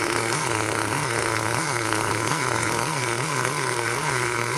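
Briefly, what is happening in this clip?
Traxxas 2.5 two-stroke nitro engine in a T-Maxx running at a steady idle.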